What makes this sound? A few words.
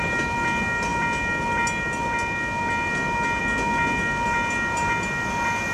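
freight train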